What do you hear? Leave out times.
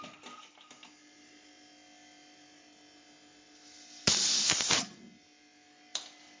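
A foot pump worked in several quick strokes with squeaks, pumping air into a resin-impregnation pressure chamber through its Schrader valve.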